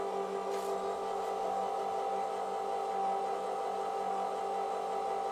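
FASS electric fuel lift pump on a Duramax diesel running with a loud, steady whine; the sound cuts off abruptly near the end.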